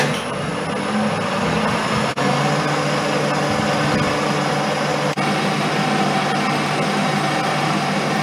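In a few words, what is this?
lathe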